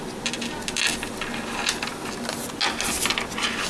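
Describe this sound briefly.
Green origami paper being folded by hand: soft rustling and crisp creasing clicks in short, scattered bursts, with a few sharper snaps, over a faint steady hum.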